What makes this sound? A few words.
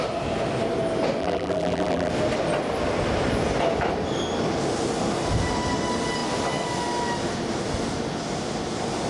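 train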